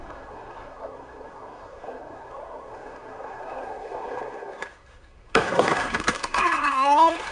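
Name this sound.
men shouting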